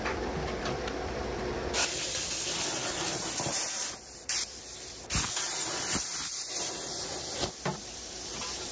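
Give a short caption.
Plasma cutter cutting steel: a steady, loud hiss of the arc and air jet that stops for a moment several times before carrying on.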